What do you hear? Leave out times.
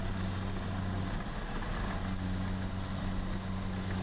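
Kubota DC-70 Plus combine harvester running steadily while cutting and threshing rice: a low, even diesel engine hum under a dense mechanical clatter.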